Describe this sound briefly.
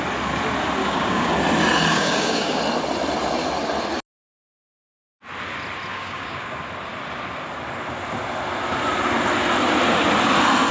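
Highway traffic with buses passing: a steady rush of tyre and engine noise that swells as each bus nears.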